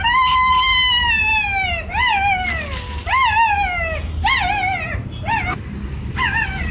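A puppy whining loudly in high-pitched cries: one long cry that falls in pitch at its end, then a run of about seven shorter yelping cries, each rising and then falling.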